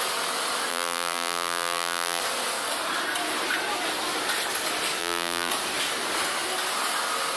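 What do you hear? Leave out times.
Steady din of a garment factory floor with many industrial sewing machines running.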